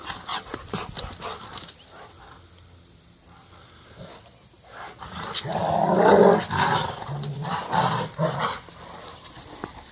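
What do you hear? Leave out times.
Rottweilers vocalising during rough play, in several loud bursts with quieter stretches between.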